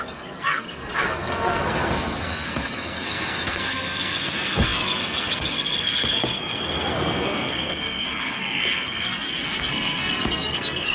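Outdoor ambience with birds chirping and trilling over a steady background hiss, broken by a few sharp thumps of a Skoda hatchback's doors shutting, the loudest near the end.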